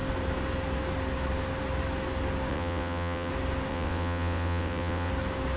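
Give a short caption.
Steady background hum and hiss.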